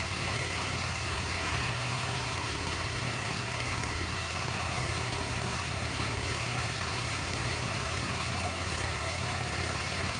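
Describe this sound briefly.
Vintage Indian motorcycle engine running at a steady idle.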